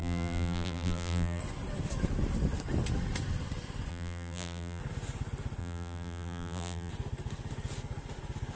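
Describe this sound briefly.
An engine running steadily nearby, a low, even rumble.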